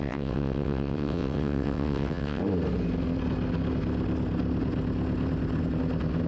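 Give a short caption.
Honda CB500 Four's air-cooled inline-four engine idling steadily with the motorcycle standing still.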